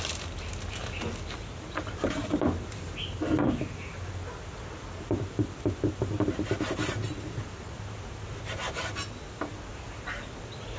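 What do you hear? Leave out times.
Kitchen knife trimming the crusts off slices of white bread on a wooden cutting board: short rasping strokes through the crust and scattered knocks of the blade on the board.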